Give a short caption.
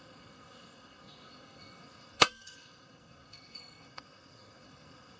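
Single shot from an Edgun Matador PCP air rifle.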